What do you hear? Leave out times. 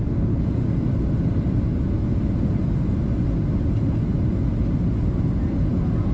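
Steady low cabin rumble of a Boeing 737-800 in flight, heard from a window seat over the wing. It is the airflow and engine noise of the CFM56-7B turbofans, even in level throughout.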